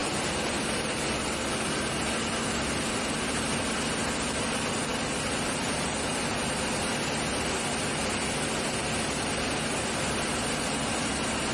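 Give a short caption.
Loud, steady din of running diesel machinery inside a tugboat's engine room: an even wash of engine noise with a low hum under it, unchanging throughout.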